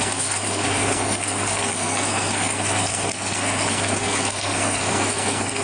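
Katla fish pieces frying in mustard oil on a banana leaf in a pan, sizzling steadily, with a metal spatula scraping and knocking as the pieces are turned. A steady low hum runs underneath.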